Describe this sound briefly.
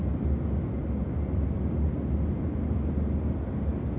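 Turboprop airliner's engines and propellers running steadily, heard from inside the cabin: a constant deep drone with a faint high whine over it.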